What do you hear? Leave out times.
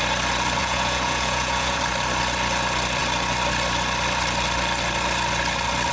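Small propane-fuelled engine fitted with a GEET fuel processor, idling steadily at an even speed.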